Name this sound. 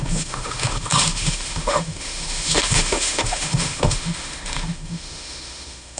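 card pack wrapper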